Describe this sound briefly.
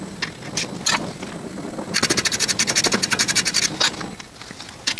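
Light metallic clicks and clinks of steel pliers and tools against a rod clamped in a bench vise.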